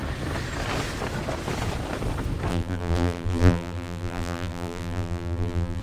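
Interior noise of a vehicle driving off-road: steady engine and tyre rumble with knocks and rattles as it goes over bumps, and one loud jolt about three and a half seconds in.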